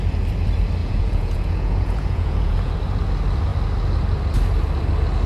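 Steady low rumble of heavy vehicles' engines running and idling in a truck and bus lot.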